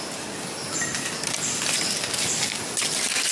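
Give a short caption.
Dry forest leaf litter rustling and crackling as it is disturbed.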